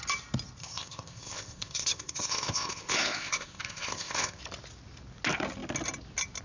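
Stainless steel pans and plates of a Stanley Camp Pro cook set clinking and rattling against each other as the nested pieces are lifted out of the pot, in several irregular bursts.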